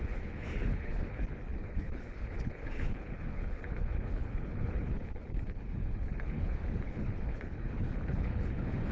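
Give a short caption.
Strong wind rushing and buffeting over the microphone of a camera on an electric bike moving at road speed. It makes a steady, rough rumble, with road noise under it.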